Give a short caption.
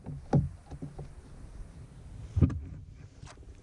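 Knocks and handling noise against a plastic sit-on-top kayak while a small hooked trout is reeled in.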